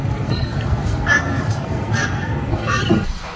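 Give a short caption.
A crow cawing repeatedly in short, harsh calls, some in quick pairs, over a low steady hum.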